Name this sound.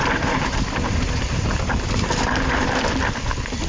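mountain bike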